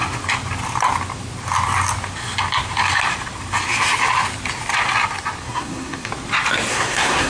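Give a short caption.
Small plastic HO-scale Bachmann John Bull passenger cars being handled, clicking and rattling against one another with the soft rub of cotton gloves: irregular light clicks and taps with rustling between them.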